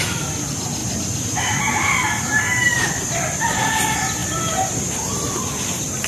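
Rooster crowing faintly, the crow starting about one and a half seconds in and lasting around three seconds.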